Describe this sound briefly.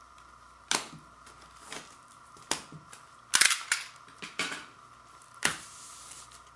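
Plastic shrink wrap on a vinyl LP jacket crackling as it is slit with a utility knife and pulled away.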